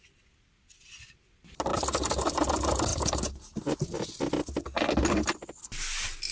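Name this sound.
wood scraping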